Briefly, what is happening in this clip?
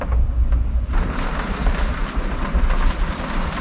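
Small scattered clicks and taps of parts being handled.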